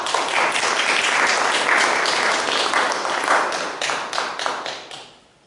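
Applause from a small group of people clapping by hand. It starts suddenly and dies away about four and a half seconds in, ending with a few scattered claps.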